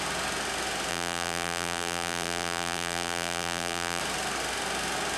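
16 mm film projector running: a steady mechanical whir that holds an even level throughout.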